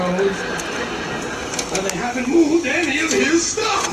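A man's voice without clear words: a drawn-out word trailing off at the start, then a wavering, hummed mumble for over a second, about two seconds in, with a few faint clicks.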